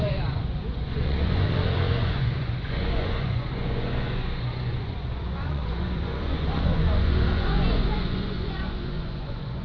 Juguang Rd., Jincheng Township - Walking in the Street
Walking in the Street, Traffic Sound, Various shops, Tourists
福建省, Mainland - Taiwan Border, 3 November 2014, 18:08